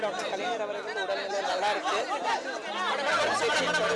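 Several people talking over one another: overlapping chatter of voices in a room.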